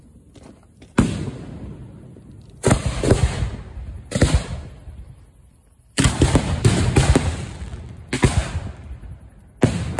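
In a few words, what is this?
fireworks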